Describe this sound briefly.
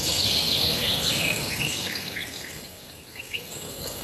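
Birds chirping over a steady high hiss, a nature-ambience track that loops.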